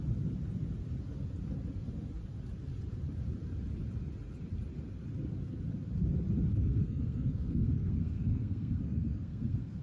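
Thunder rumbling on and on during a lightning storm, swelling louder about six seconds in, over a steady hiss of rain.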